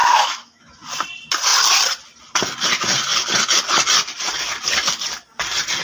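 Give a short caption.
Steel mason's trowel scraping and spreading wet concrete across a slab top, in repeated strokes with short pauses between them.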